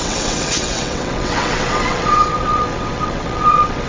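Rescue train (Hilfszug) rolling slowly past over a steady low running hum. There is a burst of air hiss in the first second and a half, then two short high-pitched squeals about a second and a half apart.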